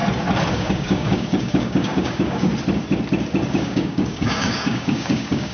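Diesel engine of a Liebherr R954C demolition excavator running under load with a fast, even low throb. There is a brief higher rasp about four and a half seconds in.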